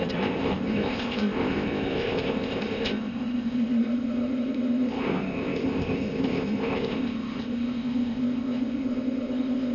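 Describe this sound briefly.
Renault Clio Sport rally car's four-cylinder engine run hard at high revs, heard from inside the cabin. The engine note holds steady and drops briefly at each of several gear changes, about four in all.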